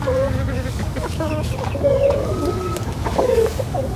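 Chickens clucking: a string of short, soft clucks with a couple of longer calls near the middle.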